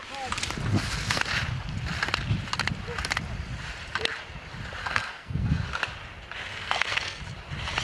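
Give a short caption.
Slalom skis carving and scraping on hard-packed snow, with repeated sharp hits and wind rumbling on the microphone.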